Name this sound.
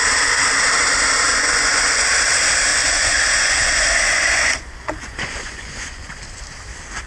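watering wand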